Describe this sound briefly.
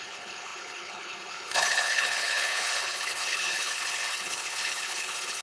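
Vertical milling machine running with a 3/4-inch cutter in the collet, a steady motor hum.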